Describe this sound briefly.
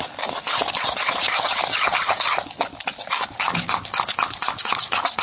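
Freshly mixed slime being stirred and squeezed in a bowl.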